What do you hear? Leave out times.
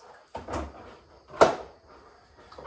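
Kitchen handling sounds: a few soft knocks of items being moved on a counter shelf.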